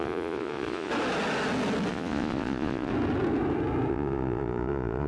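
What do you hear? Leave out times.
Fighter jet flying past on afterburner.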